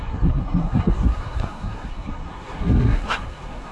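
Wind buffeting the microphone outdoors, with rustling of long grass and vegetation, and a brief louder swell about three seconds in.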